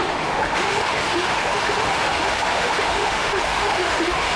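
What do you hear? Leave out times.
Stream water flowing steadily.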